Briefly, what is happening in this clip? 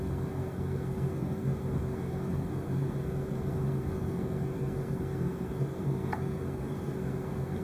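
Steady low mechanical hum with a fainter steady tone above it, and a few faint light clicks from small parts being handled.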